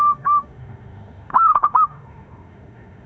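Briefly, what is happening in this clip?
Zebra dove (perkutut) calling: a run of about a dozen quick, even cooing notes.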